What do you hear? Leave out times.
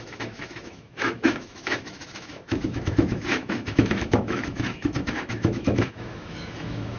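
Crusty black coating being scraped and chipped off a rusty metal fan part with a hand tool.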